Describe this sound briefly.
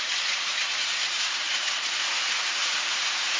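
Plarail battery-powered plastic toy trains, among them a 12-car E1 Series MAX Shinkansen model, running on plastic track: a steady motor whir with the clatter of the wheels over the track. The level drops and rises a few times as trains come near and move away.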